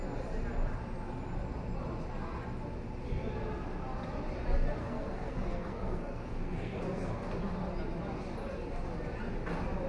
Hualien Station, Taiwan - In the station hall
In the station hall, Binaural recordings, Sony PCM D50 + Soundman OKM II
Hualien County, Taiwan, 5 November, ~16:00